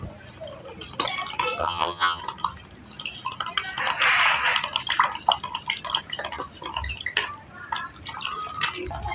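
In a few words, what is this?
spoon stirring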